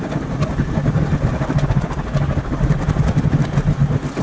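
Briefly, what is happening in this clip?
Aluminium sheet being rolled back and forth through an English wheel: a steady rolling noise with a low hum and a few sharp clicks.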